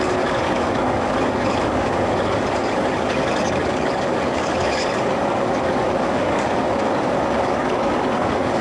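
Cab interior of a Mercedes-Benz Actros 1848 truck cruising: its V6 diesel engine running steadily under tyre and road noise, with occasional light rattles.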